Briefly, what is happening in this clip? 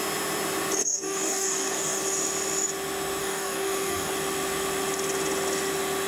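Small benchtop metal lathe running steadily, its motor and spinning chuck giving a constant hum while the tool trims excess material off the turned part.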